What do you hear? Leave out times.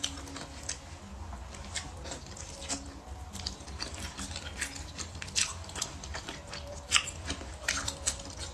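Someone eating braised pork ribs: chewing and mouth smacks with many irregular sharp clicks, and wooden chopsticks clicking against a ceramic bowl now and then.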